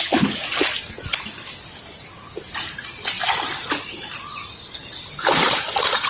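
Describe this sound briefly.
Fish splashing at the surface of shallow pond water: several short, separate splashes.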